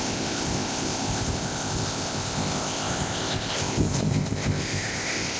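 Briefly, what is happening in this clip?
Sea surf washing and breaking against rocks below a cliff, a steady rush of water, with wind buffeting the microphone.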